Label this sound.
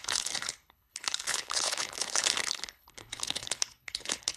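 plastic wrapper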